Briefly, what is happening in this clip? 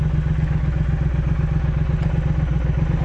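Triumph Speed Twin 1200's parallel-twin engine running steadily at low revs and idle as the bike rolls to a stop.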